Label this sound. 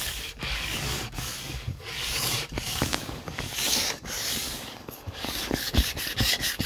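wax scraper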